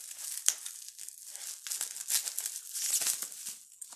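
Bubble-wrap packaging being torn open by hand: irregular plastic crinkling and rustling, with a sharp crackle about two-thirds of a second in, dying down near the end.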